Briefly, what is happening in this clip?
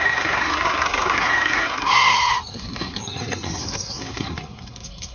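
Small electric motor of a toy tractor running with a whirring drone, in two stretches.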